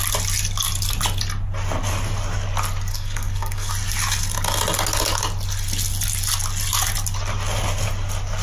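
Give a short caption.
A wet sponge coated in crystallized laundry-detergent paste squeezed and wrung by hand over a plastic tub, squelching as soapy blue liquid streams and drips back into the tub in irregular surges.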